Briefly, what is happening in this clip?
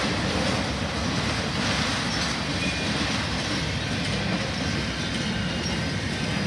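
Freight cars of a manifest train rolling past, with a steady rumble and the clickety-clack of wheels over rail joints.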